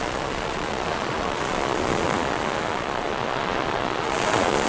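Seawater rushing and splashing along a sailing ship's wooden hull as it moves through the waves, a steady wash that swells slightly near the end.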